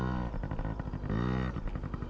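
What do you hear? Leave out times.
A motor vehicle's engine running steadily.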